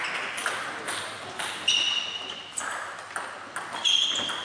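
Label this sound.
table tennis ball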